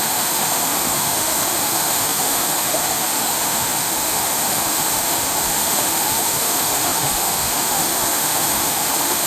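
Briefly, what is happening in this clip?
Waterfall plunging onto rocks and into a pool: a steady, unbroken rush of falling water.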